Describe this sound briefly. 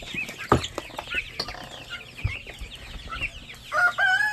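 Chickens clucking, with many chicks peeping in quick high chirps throughout.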